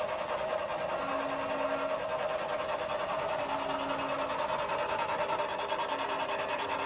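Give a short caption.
CNC machining-center spindle running a cutter into a bolt boss of a cast-iron small-block Chevrolet engine block.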